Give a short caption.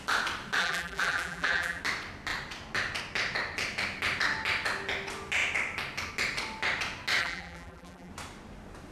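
Massage percussion.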